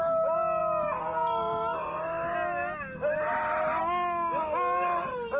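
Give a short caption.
Husky howling.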